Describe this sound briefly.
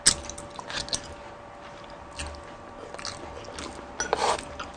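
Close-miked chewing and wet mouth sounds of someone eating palabok noodles, with many sharp, irregular clicks and smacks scattered through.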